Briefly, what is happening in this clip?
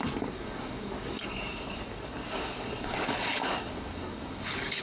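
Antique Willcox & Gibbs sewing-machine hand crank being handled and turned: scattered metal clicks, knocks and short rattles.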